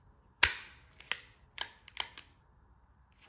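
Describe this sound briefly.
WAGO Quickstrip 206-1125 automatic wire stripper working on a 12-gauge wire.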